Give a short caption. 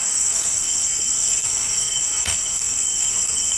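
Insects keep up a steady high-pitched drone.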